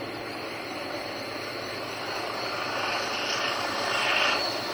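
Diesel engines of two heritage diesel-electric locomotives, 4520 and 4490, working a charter train up the grade as it approaches. The steady drone grows louder, peaking about four and a half seconds in.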